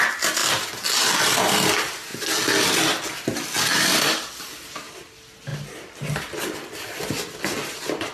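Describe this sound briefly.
A mini tripod's packaging being handled and opened by hand: irregular scraping, rubbing and rustling in bursts.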